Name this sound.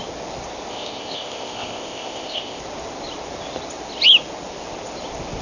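eagle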